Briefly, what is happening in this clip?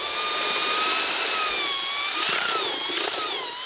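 Handheld electric paddle mixer churning concrete in a plastic bucket. Its motor whine rises and dips in pitch again and again as the load of the thick mix changes.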